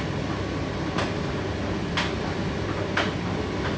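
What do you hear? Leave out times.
Indesit IDC8T3 condenser tumble dryer running on high heat: a steady low hum of its motor and fan as the drum turns.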